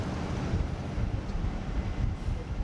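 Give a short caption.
Wind rushing over the microphone along with the road and engine noise of a truck on the move.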